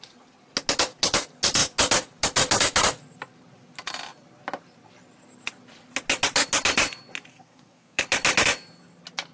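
A hammer striking metal in rapid sharp taps, several a second, in three runs: about a dozen blows starting about half a second in, another run of about seven past the middle, and a short run of about five near the end.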